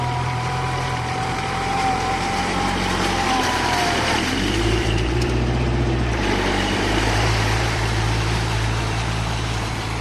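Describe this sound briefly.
Kubota MU4501 tractor's four-cylinder diesel engine running steadily under load as it drags a levelling board on cage wheels through flooded paddy mud.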